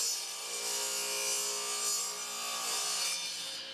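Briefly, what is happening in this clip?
Table saw cutting a small hardwood blank.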